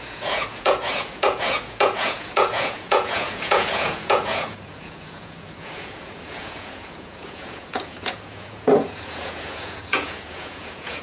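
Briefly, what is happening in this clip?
Steel plough plane iron being honed on flat sharpening plates.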